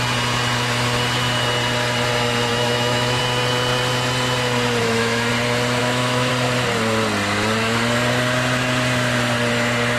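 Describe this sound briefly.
Simson Star moped's 50 cc two-stroke single-cylinder engine held at high revs during a burnout, the rear wheel spinning.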